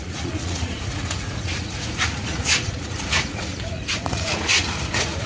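Vine leaves, some of them dry, rustling and crackling as hands push through a trellis to pick a gourd, with several short sharp crackles in the second half.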